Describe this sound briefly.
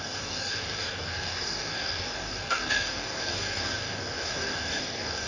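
Metalworking machinery running steadily, its sound changing abruptly a few times.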